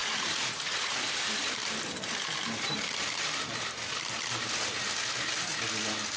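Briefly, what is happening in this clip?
Many press cameras' shutters firing in rapid, overlapping bursts, a dense stream of clicks.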